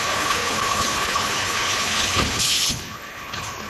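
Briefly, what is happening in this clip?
Multivac packaging machine running: a steady mechanical hum with a constant whining tone, with short hisses a few times.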